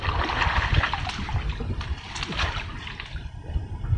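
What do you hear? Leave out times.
River water sloshing and splashing in uneven bursts as a man wades chest-deep through it, over a steady low rumble.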